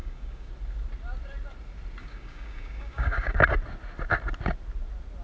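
Low, steady rumble of wind and trail noise on a mountain-bike-mounted camera riding a forest dirt trail. About three seconds in comes a louder, rough burst of clatter lasting just over a second.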